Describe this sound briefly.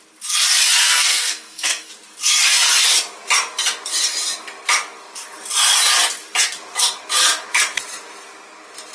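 Steel notched trowel scraping tile adhesive across a cement-rendered wall.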